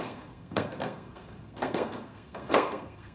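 Footsteps scuffing and crunching over a floor strewn with dry leaves and debris, about one step a second, with wooden knocks; the loudest is about two and a half seconds in.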